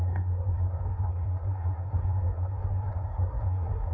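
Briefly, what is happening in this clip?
Bicycle riding on a paved path, heard through a handlebar-mounted GoPro Hero 4: a steady low rumble of wind and road vibration, with a few sharp knocks from bumps.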